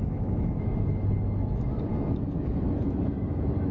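Airbus A320's jet engines at takeoff thrust, heard from inside the passenger cabin during the takeoff roll: a loud, steady rumble with a low hum and a faint high whine running through it, and a few faint clicks in the middle.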